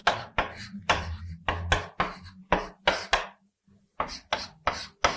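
Chalk on a blackboard while an equation is written: a quick run of sharp taps and short scrapes, several a second, with a brief pause a little past the middle.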